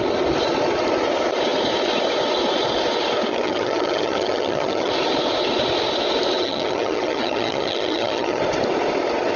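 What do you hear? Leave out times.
Metal lathe running steadily while a carbide cutting tool turns a 1 mm undercut on a hydraulic pump part, to prepare it for metal spraying.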